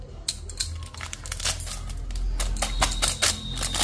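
Foil Maggi masala sachet crinkling in the fingers while it is squeezed and shaken to empty the spice powder out. There are scattered crackles at first, growing denser and louder after about two and a half seconds.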